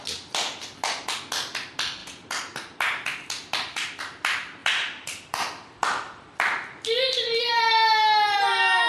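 A boy clapping his hands in a quick regular rhythm, about three to four claps a second, for some seven seconds. Then a child's long, loud shout that falls in pitch at the end.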